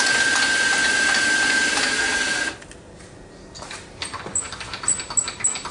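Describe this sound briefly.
Benchtop mini milling machine, a PM-25MV clone, cutting an aluminium block with an end mill: a steady motor whine over the rough cutting noise.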